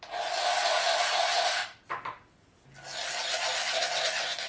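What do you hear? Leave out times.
A fired ceramic cup rubbed hard against an abrasive board, a dry grinding rasp as the rough foot is smoothed. There are two long strokes.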